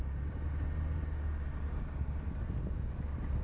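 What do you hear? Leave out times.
Land Rover Defender driving along wet, flooded dirt tracks: a steady low engine and tyre rumble with wind noise on the bonnet-mounted microphone.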